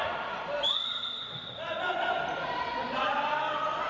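A handball bouncing on a wooden sports-hall court among shouting voices of players and spectators, with a high whistle blast about a second in, lasting about a second.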